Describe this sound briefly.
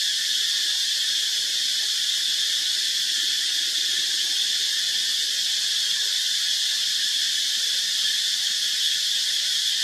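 A steady, high-pitched insect chorus, even in level and without a break.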